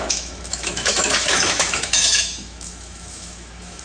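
Steel lifting chain of an engine support bar rattling and clinking as it is unhooked and pulled away from the engine, for about two and a half seconds, then dying down.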